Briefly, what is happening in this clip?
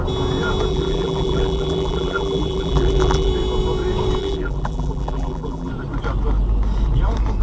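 Vehicle and road rumble.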